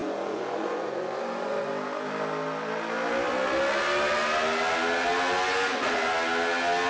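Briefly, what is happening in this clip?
Motorcycles on Yoshimura aftermarket exhausts. First a bike pulls away under acceleration.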